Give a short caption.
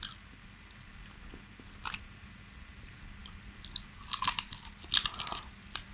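Close-up chewing and crunching of a fried chicken empanada's crisp pastry crust.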